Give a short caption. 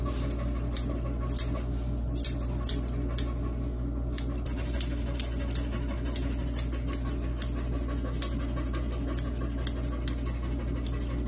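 Grooming scissors snipping a toy poodle's curly face hair around the muzzle.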